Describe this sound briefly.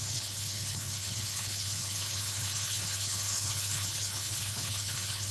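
Cashews, cherry tomatoes and chicken sizzling in oil in a frying pan, a steady hiss.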